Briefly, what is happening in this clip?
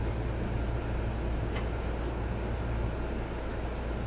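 Seibu 2000 series electric commuter train running at speed, heard from inside the car: a steady, deep rumble of wheels on rail, with a few sharp clicks.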